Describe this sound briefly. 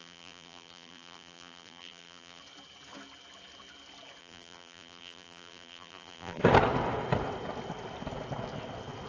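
Steady rain falling.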